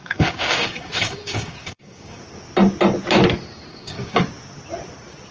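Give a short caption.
Irregular knocks and clatter of things being handled.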